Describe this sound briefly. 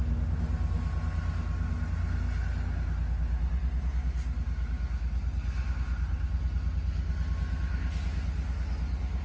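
EMD F59PH diesel locomotive's two-stroke engine running with a low pulsing throb as it pushes a departing commuter train away, gradually fading.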